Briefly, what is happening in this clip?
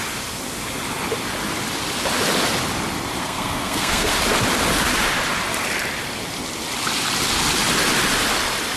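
Small waves breaking and washing up a pebble beach.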